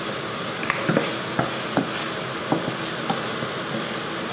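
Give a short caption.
Thick tomato paste sizzling in a hot frying pan while a wooden spatula stirs it, with irregular knocks and scrapes of the spatula against the pan.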